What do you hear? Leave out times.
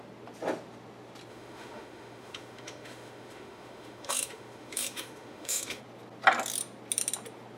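Hand ratchet clicking in short spells and metal tools clinking while a bolt at a Ford 4.0L V6's crankshaft harmonic balancer is worked.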